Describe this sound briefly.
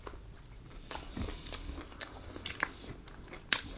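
Two people eating fried chicken close to the microphone: biting and chewing, with many short, sharp mouth clicks scattered throughout.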